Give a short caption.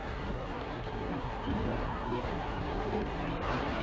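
Loud, steady wind rush on the microphone of a camera riding along on an electric bicycle, with a few brief louder surges.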